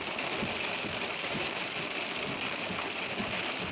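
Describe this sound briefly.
Torrential thunderstorm downpour, a storm-whipped cloudburst: heavy rain falling steadily, dense with the patter of individual drops striking.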